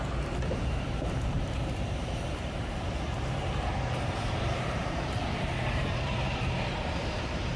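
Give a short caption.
Steady low rumble of jet aircraft engines running on the airport apron.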